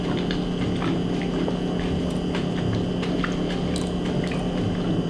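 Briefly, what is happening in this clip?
Close-miked mouth sounds of a man eating a spoonful of non-dairy cookie dough frozen dessert: soft wet squishing and chewing with scattered small clicks, over a steady low hum.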